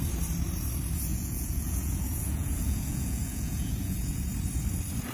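Gas welding torch flame burning steadily on an aluminium wheel rim: a steady low rushing noise with a thin high hiss over it.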